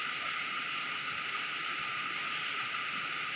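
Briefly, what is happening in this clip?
Steady, even hiss with nothing else happening: the background noise of the room and sound system during a silent pause.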